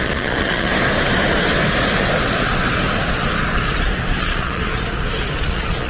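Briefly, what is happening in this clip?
Riding noise from a mamachari bicycle: wind rumbling on the microphone and tyres rolling on the road, steady throughout.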